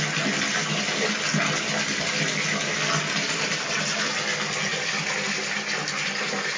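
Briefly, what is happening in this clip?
Bath tap running steadily, water pouring into and splashing in the bathtub.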